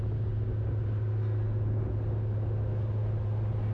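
Motorboat engine running at a steady cruising speed, a constant low hum, with the rush of water and wind noise as the boat moves across choppy water.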